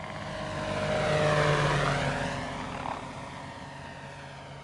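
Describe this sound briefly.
Radio-controlled scale Eurocopter AS350 B3 Ecureuil helicopter in flight, its rotors and drivetrain giving a steady multi-tone whine.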